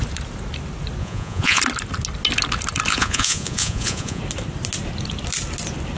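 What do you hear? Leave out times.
Mud-coated catfish and eels squirming in a bucket of mud, giving an irregular run of sharp wet clicks and crackles.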